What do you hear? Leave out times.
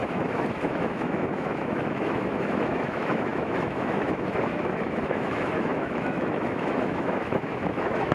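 Steady wind buffeting the microphone over water rushing along the bow of a sailboat under sail, with a couple of faint clicks.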